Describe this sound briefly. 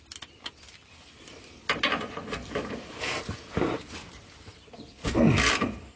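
Hand ratchet with a socket clicking as it turns the nut on a rear shock absorber's lower mounting stud.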